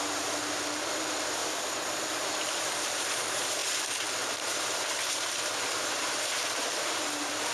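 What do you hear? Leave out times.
Liebherr 944 demolition excavator working: its diesel engine and hydraulics running steadily, with a whine that rises in and out as the boom works, and a few brief cracks of breaking masonry and debris.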